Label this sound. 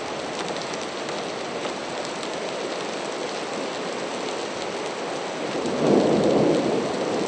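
rain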